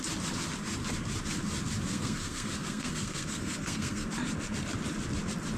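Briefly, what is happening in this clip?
A steady run of quick, scratchy rubbing strokes as a fine white powder is shaken from a flat metal tray onto an earth floor.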